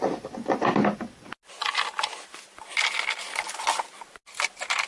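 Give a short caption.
The hand-turned mechanism that moves the incline frame of a homemade plywood table-saw box is being worked: irregular wooden rubbing, scraping and knocking.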